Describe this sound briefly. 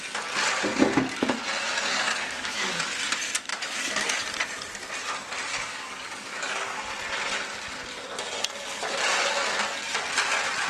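Battery-powered plastic toy train running along plastic toy track, its motor and wheels making a continuous uneven rattle and clatter.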